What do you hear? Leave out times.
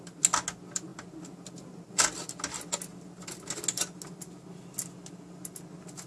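Plastic cable connectors clicking and wiring rattling as the cables are unplugged from an HP ProLiant N54L MicroServer's motherboard: scattered, irregular clicks, a few of them sharper, over a steady low hum.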